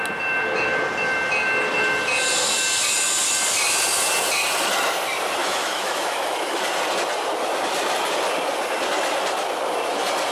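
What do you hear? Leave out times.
Metra bilevel gallery commuter cars rolling past close by, a continuous rumble of wheels on rail with a rhythmic clickety-clack over the rail joints.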